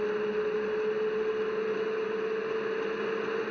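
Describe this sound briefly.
ESU LokSound XL V4.1 sound decoder in an LGB Ge 6/6 I Crocodile model playing its transformer cooling-fan sound on the strong setting.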